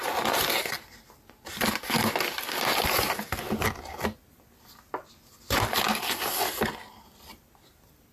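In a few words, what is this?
raw meat handling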